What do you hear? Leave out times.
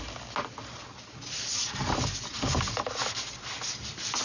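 Fingers handling and turning a Google Home smart speaker.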